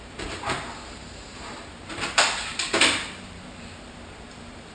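A few knocks and clatters of a kitchen cabinet being opened and rummaged through for a plastic container lid, the two loudest about two and a half and three seconds in.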